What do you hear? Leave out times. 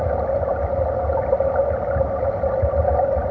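Stream water rushing, heard underwater: a steady, muffled wash with a low rumble beneath it.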